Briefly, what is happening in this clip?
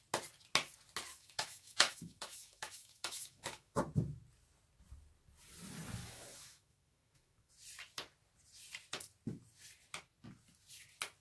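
Tarot cards being handled.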